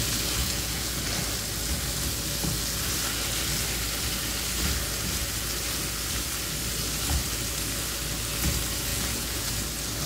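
Chicken drumsticks and dry spice masala sizzling steadily in oil in a nonstick kadai, stirred with a spatula, with a couple of soft knocks as it scrapes the pan. The dry spices are being roasted before water goes in.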